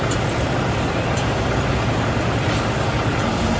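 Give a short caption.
Steady low mechanical drone of a feed mill yard, with a constant low hum from running machinery and engines.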